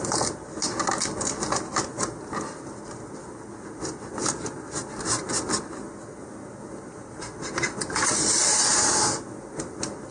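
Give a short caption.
Masking tape being wrapped and pressed around a rocket's motor retainer: scattered small crackles and clicks.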